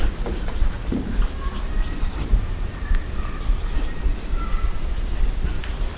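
Marker pen writing on a whiteboard: irregular scratchy strokes with a few brief, faint squeaks.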